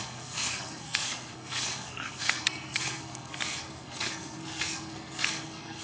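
Floor air pump being worked at a steady pace, about one and a half strokes a second, each stroke a hissing rush of air. It is pressurising a plastic bottle water rocket through a ball-inflation needle pushed through its cork.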